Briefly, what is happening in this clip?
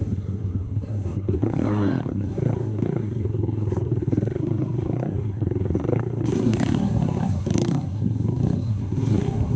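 TVS Apache 160 motorcycle's single-cylinder engine running under a rider, its revs rising and falling a few times.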